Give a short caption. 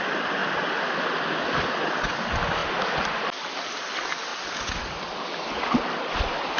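Shallow hot-spring stream rushing and cascading over rock slabs, a steady wash of water, with a few short low thumps here and there.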